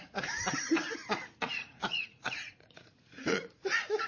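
Men laughing hard in short, irregular fits that break into coughing, with a brief lull about three seconds in.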